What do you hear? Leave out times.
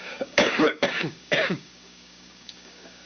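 A person coughing.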